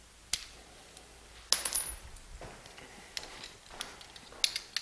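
Steel hand tools (a socket, extension and ratchet) clinking and clicking as they are handled and fitted together: a few scattered light metallic clicks, one with a brief high ring about one and a half seconds in.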